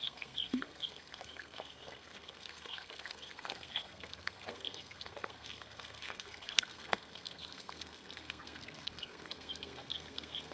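Ducklings paddling and splashing in shallow water, with faint, short high peeps repeating throughout. A sharp click about six and a half seconds in stands out as the loudest sound.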